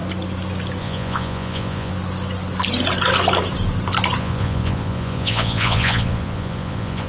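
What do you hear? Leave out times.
Water splashing and dripping in a plastic tub as a cat dabs its paw at the fish in it.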